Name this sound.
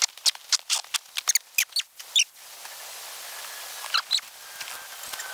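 stuff sack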